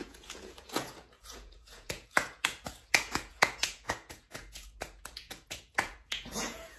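A quick, irregular run of sharp hand claps and finger snaps, about three a second.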